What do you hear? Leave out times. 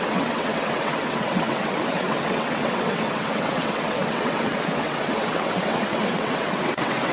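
Shallow rocky stream flowing steadily over stones, an even, unbroken rush of water.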